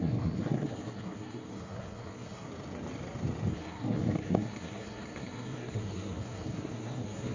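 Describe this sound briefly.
Street sounds on a cobbled square.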